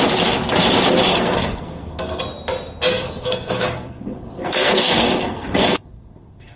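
Galvanised steel frame of a trimming crate being worked by hand: metal parts rattling, scraping and clanking in irregular bursts, with some metallic ringing. The loudest clatter comes about four and a half seconds in and stops abruptly, and a shorter one follows near the end.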